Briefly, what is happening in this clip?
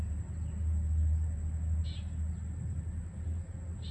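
A steady low hum.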